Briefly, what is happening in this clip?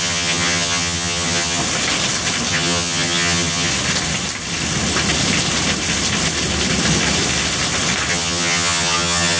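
Rain falling steadily as an even hiss, with no let-up.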